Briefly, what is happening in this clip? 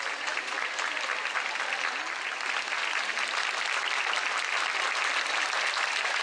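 A large crowd clapping steadily.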